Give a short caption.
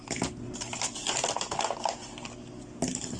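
Clear plastic blister packaging crinkling in irregular bursts as toy accessories are worked out of it, with light clicks of small hard plastic toy pieces being handled and set down.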